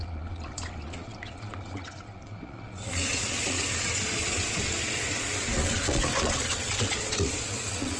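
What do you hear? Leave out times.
Kitchen tap running into a metal pot and over raw chicken pieces in a stainless-steel sink, a steady splashing stream.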